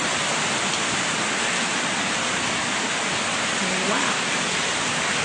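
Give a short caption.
Hail falling steadily: a dense, even hiss of small hailstones striking the ground.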